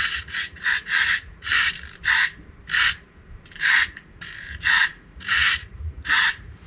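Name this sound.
servo motor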